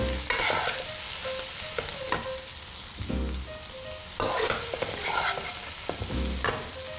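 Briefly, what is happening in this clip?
Metal spatula scraping and knocking against a wok as hot stir-fried minced duck is scraped out into a glass bowl, with a light sizzle from the hot pan. It gives several sharp knocks.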